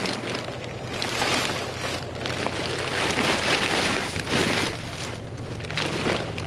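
Plastic bags, clear plastic wrap and cardboard rustling and crinkling as gloved hands dig through trash in a dumpster, in uneven swells that are loudest about halfway through.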